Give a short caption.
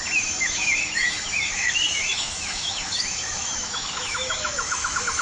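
Birdsong over a steady, high, pulsing insect chirr.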